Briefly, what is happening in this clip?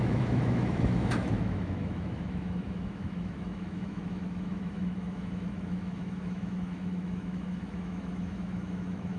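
Saijo Denki air conditioner condenser running with a steady hum and rushing air.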